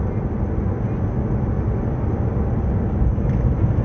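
Daihatsu Zebra Espass running, heard as a steady, loud low rumble of engine and vehicle noise.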